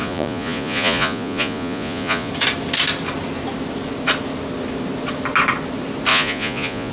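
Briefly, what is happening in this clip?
A knife clicking and tapping against a plastic cutting board at irregular intervals as a slab of gooey brownies is cut into small squares, with pieces set down on a wire cooling rack. A steady low hum runs underneath.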